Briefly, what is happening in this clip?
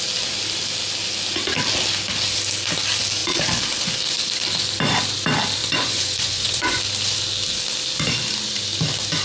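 Diced potatoes and vegetables sizzling in a frying pan, with a spatula scraping and clacking against the pan as they are stirred.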